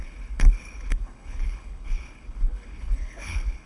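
Walking on a dirt trail heard through a body-worn GoPro: a few sharp knocks of the camera jolting with the steps, over a low, pulsing rumble of movement and wind on the microphone.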